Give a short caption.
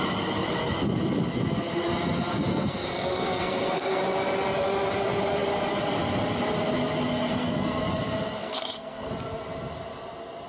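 Class 350 Desiro electric multiple unit accelerating away from a station stop: the whine of its traction motors rises steadily in pitch over the rumble of the wheels on the track.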